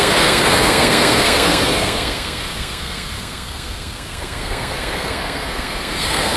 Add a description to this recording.
Waterfront Park, At the beach, Sound of the waves, Aircraft flying through